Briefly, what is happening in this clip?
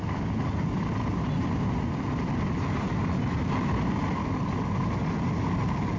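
Steady engine and tyre road noise heard inside an intercity bus cruising along a highway.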